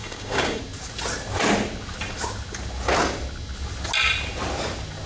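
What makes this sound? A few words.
bo staff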